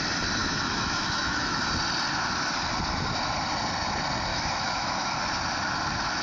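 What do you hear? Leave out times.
Radio-controlled scale helicopter running at flight power: a loud, steady engine whine over rotor noise as it lifts off and flies around. The whine swoops down in pitch and back up several times in the later part.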